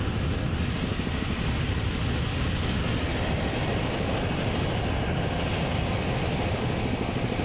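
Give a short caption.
Helicopter in flight heard from inside the cabin: loud, steady engine and rotor noise with a thin, steady high whine over it.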